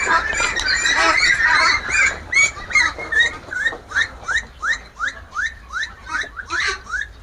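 Pekin ducks quacking over one another, then from about two and a half seconds in one duck calling in a steady run of short rising calls, about three a second.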